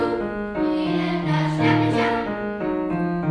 Weinmeisterstr., Freie Waldorfschule - 6.Klasse singt Glucks Orpheo
08.11.2008 10:45, Monatsfeier in Waldorfschule, 6.Klasse singt aus C.W.Glucks Orpheus & Euridice
Berlin, Germany, 8 November 2008